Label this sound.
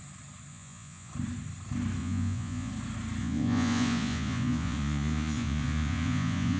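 vehicle engine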